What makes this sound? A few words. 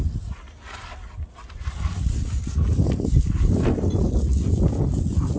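masking tape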